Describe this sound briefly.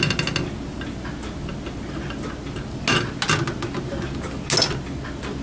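Sprue nippers snipping plastic model parts off a kit sprue: sharp, irregular clicks, a dozen or more scattered throughout, some coming in quick clusters.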